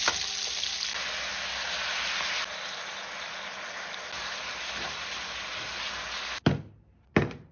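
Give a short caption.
Sliced beef and onions sizzling in a hot stainless wok, a loud steady hiss of stir-frying.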